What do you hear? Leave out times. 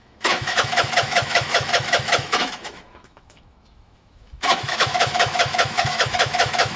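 Electric starter cranking the Gilera DNA 125's single-cylinder four-stroke engine in five long bursts with short pauses between them; the engine turns over in a fast, even chug but never catches. The owner puts the failure to start down to a carburettor that almost definitely needs a good clean out.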